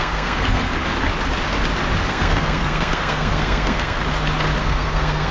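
HO scale model trains running on the layout's track: a steady rolling noise of wheels on the rails with a steady low hum underneath.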